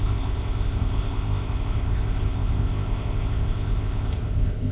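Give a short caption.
Heavy vehicle engine of the amphibious houseboat, a converted Rickel Big-A sprayer tractor, running steadily.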